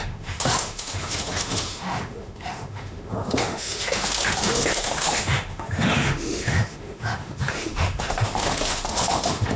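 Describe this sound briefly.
Boston terrier puppy at play, mouthing and shaking a plush rope toy: a busy run of short scuffling and dog vocal noises, coming in two busier stretches.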